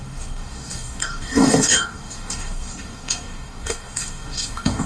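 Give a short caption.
Eating by hand: fingers working rice on the plates, with many small clicks and smacks.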